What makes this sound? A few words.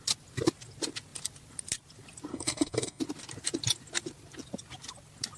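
Lego bricks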